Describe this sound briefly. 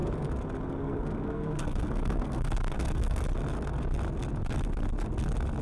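Audi A4 Quattro's 2.8-litre 30-valve V6 driven hard, heard from inside the car: the engine note rises again and again under acceleration and drops back at each shift or lift. Gravel and tyre noise from the loose surface runs under it throughout.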